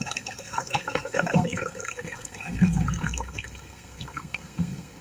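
Liquid trickling and splashing as it is poured from a stainless steel vacuum flask into its metal cup, thinning to a few drips in the second half. A soft low thump comes about two and a half seconds in.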